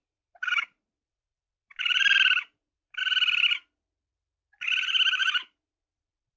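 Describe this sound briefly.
Weasel calling.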